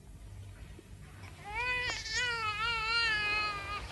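Newborn baby crying: one long, high, wavering wail beginning about one and a half seconds in, after a faint start.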